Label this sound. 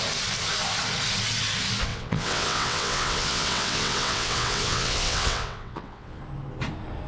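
water jet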